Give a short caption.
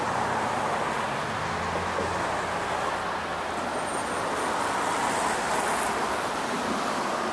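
Road traffic crossing a highway bridge: a steady rush of tyre noise that swells and eases as vehicles pass.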